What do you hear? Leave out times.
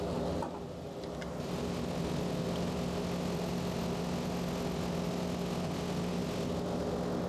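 Bunsen burner running with a steady rushing noise and a low hum.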